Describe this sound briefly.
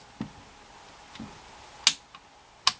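Scattered sharp clicks and knocks of hard plastic being handled: the ear flaps moved and the hinged cap over the nose light snapped open and shut on a plastic toy radio. About a dozen separate clicks come at irregular intervals, with light rubbing between them.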